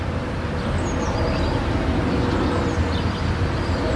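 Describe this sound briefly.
Rural outdoor ambience fading in: a steady low rumble with several short bird chirps scattered over it.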